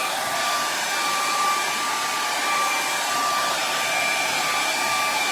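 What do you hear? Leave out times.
Handheld hair dryer running steadily, drying wet paint: a rush of air with a steady high whine.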